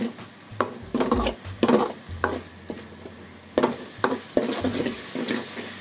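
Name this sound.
stirring pan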